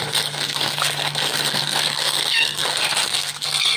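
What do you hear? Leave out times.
Plastic candy pouch crinkling as it is torn open and shaken out, with the individually wrapped jelly candies' plastic wrappers rustling as they tip onto a plate. A steady low hum runs underneath.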